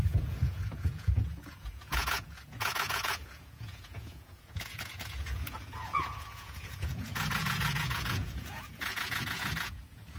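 Bursts of rustling handling noise on a handheld phone's microphone over a low rumble, with one short falling chirp about six seconds in.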